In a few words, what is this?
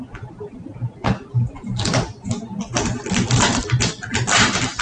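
card pack wrapper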